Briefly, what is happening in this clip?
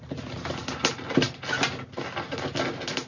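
Stiff crinoline mesh being handled and pinned, with irregular small crackles and clicks as it is folded and pressed down.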